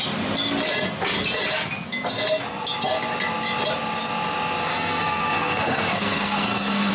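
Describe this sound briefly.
Stick welding arc crackling and hissing steadily against a steel truck wheel rim.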